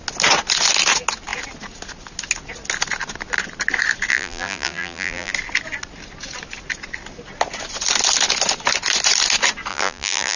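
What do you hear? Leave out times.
Clear plastic wrappers of bubble-tape gum packets crinkling and tearing as they are handled and ripped open. It comes in bursts.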